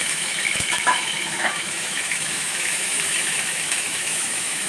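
Onion paste frying in hot mustard oil in a steel pan: a steady sizzle, with a few clicks of a spatula on the pan about a second in.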